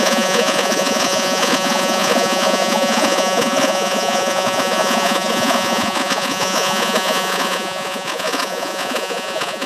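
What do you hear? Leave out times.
Engine of a large-scale RC model WWI biplane running at idle and low throttle, the note rising and falling a little.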